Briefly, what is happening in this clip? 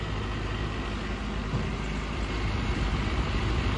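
Tymco 500x regenerative-air street sweeper running steadily with its hopper being lowered on its scissor lift.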